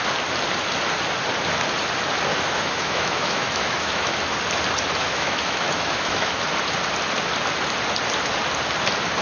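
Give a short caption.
Steady rain falling onto wet ground and puddles, a dense even patter of drops splashing.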